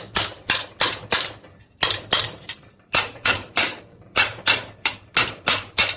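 Rubber mallet striking a sheet of annealed 22-gauge stainless steel over a stake, about eighteen sharp blows at roughly three half a second in short runs with brief pauses, forming a second curve in the sheet.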